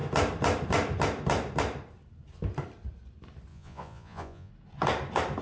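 Quick knocks, about five a second, on a vinyl plank offcut used as a tapping block, driving a vinyl plank's edge into its click-lock joint. The knocks come in a run at the start, a few single ones, then a second run from about four and a half seconds in.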